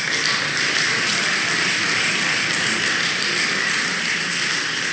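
Audience applauding steadily, breaking out suddenly and holding an even level throughout.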